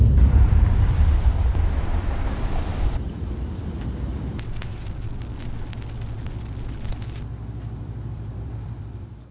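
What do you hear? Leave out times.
Layered film sound-design ambience: steady rain and cars going by, which come in several loud, low swells, with wind and added whoosh-like texture effects.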